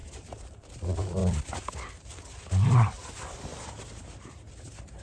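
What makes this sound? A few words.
dog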